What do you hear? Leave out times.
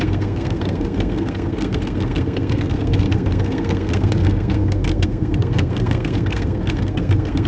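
Car engine running and tyres hissing on a wet road, heard from inside the cabin, with rain pattering on the windscreen.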